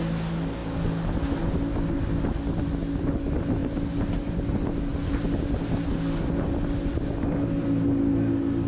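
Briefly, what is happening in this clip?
Motorboat engine running steadily at cruising speed, with wind on the microphone and water rushing past the hull.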